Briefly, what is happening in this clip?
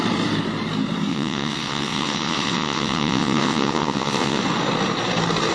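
A loud, steady engine drone with fine rapid pulsing, holding level throughout.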